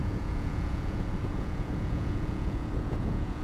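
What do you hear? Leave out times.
Ducati Monster 821's 821 cc Testastretta L-twin engine running at road speed, recorded on board.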